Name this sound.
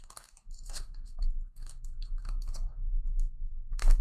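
card pack wrapper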